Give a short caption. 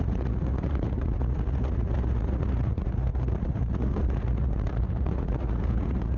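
Wind buffeting the microphone of a motorcycle-mounted GoPro at highway cruising speed, with the motorcycle's engine and tyre noise underneath. It is a steady, loud, low noise that does not change.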